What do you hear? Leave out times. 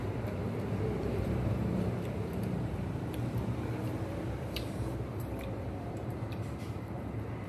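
Road traffic rumbling past, swelling as vehicles go by, with a few light clinks of metal cutlery against the bowls.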